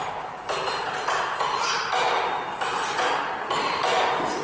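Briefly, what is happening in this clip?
Clockwork mechanism of a steel-and-aluminium kinetic clock sculpture ticking.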